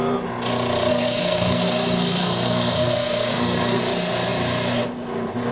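Powertec benchtop oscillating spindle sander running with a steady hum. A loud hiss comes in about half a second in and stops about a second before the end.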